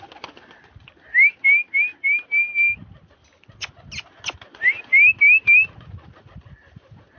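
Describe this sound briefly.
Domestic pigeons flapping their wings as they take off and land, in two rough flurries with sharp wing claps.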